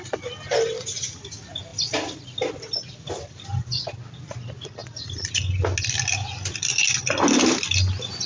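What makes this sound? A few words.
rocks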